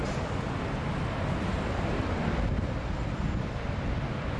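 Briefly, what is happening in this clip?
Steady noise of road traffic passing on a busy road.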